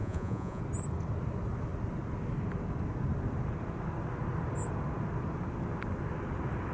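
Wind buffeting the microphone outdoors: a steady, unsettled low rumble, with two brief high chirps, one about half a second in and one about four and a half seconds in. It cuts off suddenly near the end.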